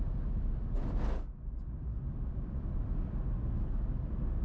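Steady low rumble of a car's engine and tyres at road speed, heard from inside the cabin, with a brief rushing whoosh a little under a second in.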